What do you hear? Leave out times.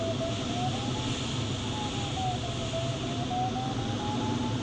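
Glider variometer's audio tone sounding continuously over steady airflow rush in the cockpit. The tone slides down, wavers up and down several times.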